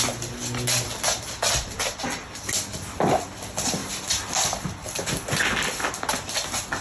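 Labrador puppies' claws clicking and pattering on a laminate floor as they walk and play, in many scattered light clicks, with one louder short noise about three seconds in.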